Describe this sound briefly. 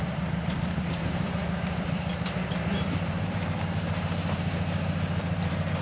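Rock crawler buggy engine running steadily under load at a nearly constant pitch while the buggy climbs a near-vertical rock ledge, with scattered sharp clicks and knocks over it.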